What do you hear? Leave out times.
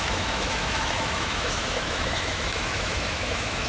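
Steady rain with scattered drop ticks.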